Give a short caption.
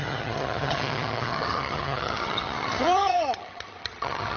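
Table tennis play in a large hall: faint clicks of the celluloid ball under the steady chatter of many people, with dull low thuds on the floor a few times.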